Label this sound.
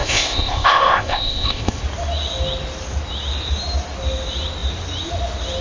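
chicken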